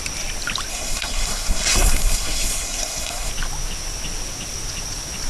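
A paddle stroke through the water as a stand-up paddleboard is paddled along, with a swish about one and a half seconds in and two sharp knocks, one before it and one after.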